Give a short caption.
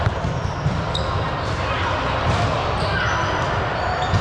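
Indoor court game: many short high sneaker squeaks on the floor, a couple of ball thuds, and players' voices throughout.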